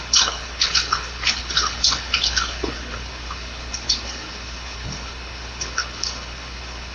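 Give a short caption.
Close-up eating sounds of fried chicken: sparse, irregular mouth clicks and smacks from chewing, along with small crackles as fingers pull the meat apart, coming in short clusters.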